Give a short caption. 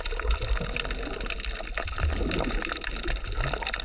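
Underwater sound picked up by a camera submerged while snorkeling: muffled water movement and gurgling, with a steady scatter of fine crackling clicks.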